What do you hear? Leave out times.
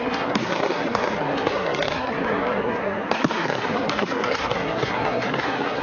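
Large fireworks display going off: a dense, unbroken run of bangs and crackling from bursting aerial shells, steady in loudness throughout.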